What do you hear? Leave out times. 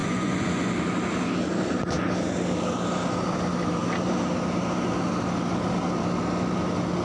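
JCB backhoe loader's diesel engine running steadily as the backhoe digs, a constant low drone with a thin steady whine above it.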